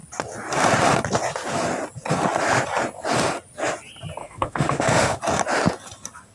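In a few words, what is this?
scraping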